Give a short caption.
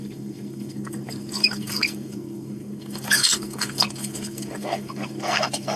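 A puppy playing with a toy: scattered small ticks and scuffles of chewing and moving about.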